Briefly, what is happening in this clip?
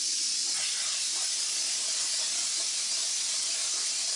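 Plasma cutter torch hissing steadily as compressed air rushes through it, with the arc cutting through steel sheet.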